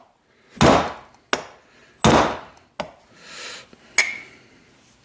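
A mallet strikes a Honda K20A2 piston, driving the wrist pin through a K20A3 connecting rod's small end. There are two firm smacks about a second apart with a lighter one between them, then a few small taps and a sharper, ringing knock about four seconds in.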